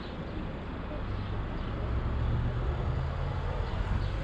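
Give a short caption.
Car driving along a town street, with road noise and a low rumble of wind on the microphone.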